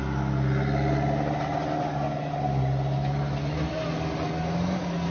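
A vehicle engine running steadily with a low hum, its pitch rising slightly about three and a half seconds in.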